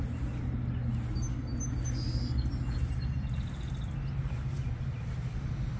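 A steady low rumble with a constant low hum, and a few faint short bird chirps between about one and three seconds in.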